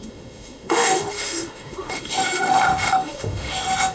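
A steel spoon scraping and knocking around the inside of a nonstick kadhai as it spreads ghee over the pan. It is a run of strokes with a light metallic ring, starting about a second in.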